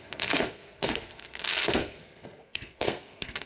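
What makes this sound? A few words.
fireworks cake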